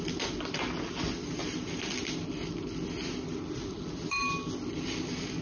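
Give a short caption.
Snow crab legs being snapped and cracked apart by hand, giving a few short sharp cracks of shell.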